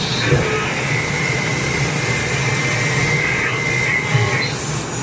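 Demodulated double-sideband AM signal playing from a software-defined radio receiver: a steady loud hiss of static, with a thin high tone held for a few seconds in the middle.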